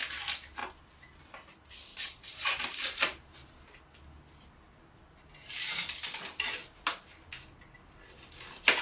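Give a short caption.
Old paper wallpaper being ripped off a wall by hand.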